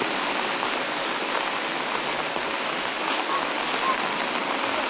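Steady hiss of falling rain, with a few faint knocks.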